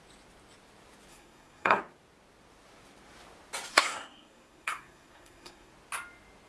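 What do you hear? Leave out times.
Small metal tools and parts clinking and clattering as they are picked up, knocked together and set down on a workbench. The clatters come irregularly, with short quiet gaps between them.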